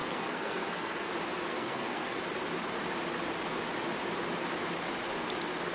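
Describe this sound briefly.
Steady hiss of room noise with a faint low hum, unchanging.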